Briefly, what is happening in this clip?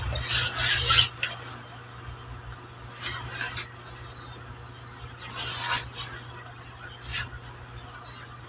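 Rustle and swish of a hooded jacket's fabric being unfolded, shaken out and held up by hand.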